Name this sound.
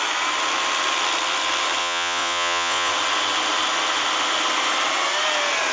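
electric chainsaw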